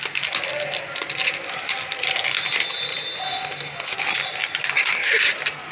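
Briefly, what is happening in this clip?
Card packaging and plastic wrapping rustling and crinkling in the hands as a fidget spinner is worked out of its box, with many small scattered clicks and scrapes.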